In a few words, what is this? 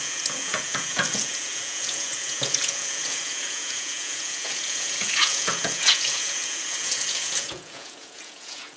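kitchen faucet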